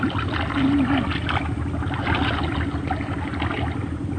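Hands splashing and sloshing in shallow muddy water as boys grope the bottom for fish, over a steady low mechanical hum.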